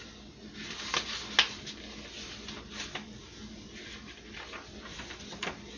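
Paper pages of a handmade junk journal being turned by hand: faint rustles and a few light flicks of paper, the sharpest about a second in, over a faint steady hum.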